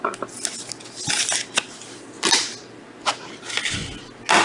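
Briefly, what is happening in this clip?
Trading card packs being opened and cards handled: irregular sharp clicks and short bursts of ripping and crinkling wrapper.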